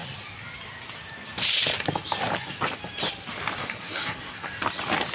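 Woven plastic feed sack rustling and crackling as it is handled. There is one loud, sharp rustle about one and a half seconds in, then a run of short crackles.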